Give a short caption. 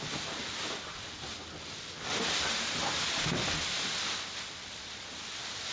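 Plastic wrapping crinkling and rustling as padded chair parts are handled and pulled out of a cardboard box, with a few sharp knocks and bumps.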